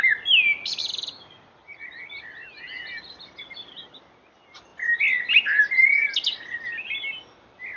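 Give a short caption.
Male common blackbird singing.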